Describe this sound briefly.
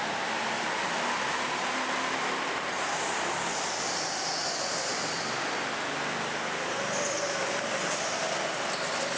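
Go-kart engine running hard, its pitch rising slowly and falling again several times as it accelerates out of the corners and backs off into the next.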